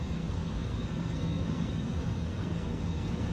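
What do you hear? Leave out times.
Electric commuter train running at speed, heard from inside the front car: a steady rumble of wheels on rail with a constant low hum.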